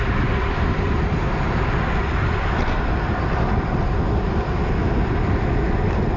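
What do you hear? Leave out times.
Steady wind and road noise from riding a bicycle on the road, with wind buffeting the microphone.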